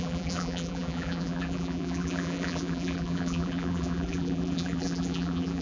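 Water dripping and trickling in a reef aquarium sump: small irregular drips, several a second, over a steady low hum of running equipment.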